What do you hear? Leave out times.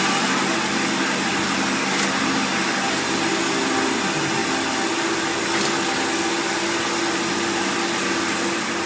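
Milkotek-Hommak yogurt bucket filling machine running: a steady mechanical whir with a low hum and a few faint clicks.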